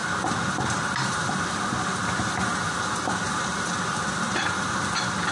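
Minced garlic sizzling in hot oil in a nonstick wok, steady, with scattered light taps and scrapes of a wooden spatula stirring it.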